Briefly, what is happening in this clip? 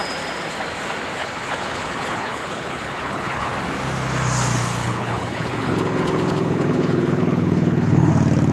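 Passenger train carriages rolling along the track.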